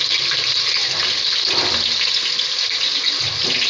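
Sliced onions sizzling in hot oil in a pressure cooker: a steady frying hiss with fine crackles throughout.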